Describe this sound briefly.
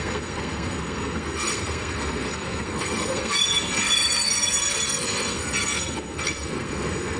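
Freight train of tank wagons rolling past: a steady running noise of steel wheels on rail with scattered clicks.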